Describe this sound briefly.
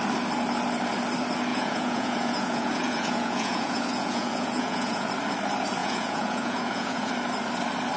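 Tractor diesel engine running steadily under load as it pulls a cotton weeder through the soil between cotton rows, a constant, even drone.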